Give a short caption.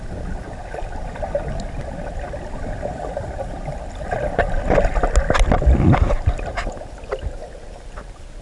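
Muffled underwater sound picked up by a camera held below the surface: water sloshing and gurgling around the housing, with scattered sharp clicks and knocks. The sound swells and fades several times.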